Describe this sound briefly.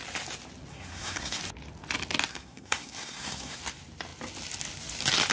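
Plastic bubble wrap crinkling and tearing as it is slit with a knife and pulled off a cardboard box.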